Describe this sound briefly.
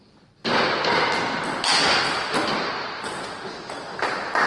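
A table tennis ball clicking in about a dozen irregular bounces and taps, each trailing the long echo of a large hall.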